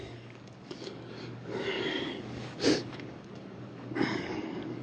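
A person sniffing through the nose, the sharpest sniff just before three seconds in, with quieter rustling around it.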